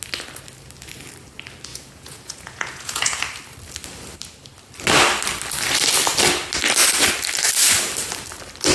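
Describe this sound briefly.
Hands squeezing and kneading a big mass of slime: irregular bursts of squishing as the air pockets in it are pressed and pop, with a few quieter pauses.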